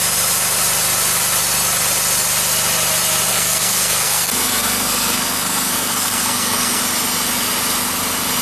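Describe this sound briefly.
The small engine of a homemade band sawmill runs steadily, driving the band blade through a mesquite log.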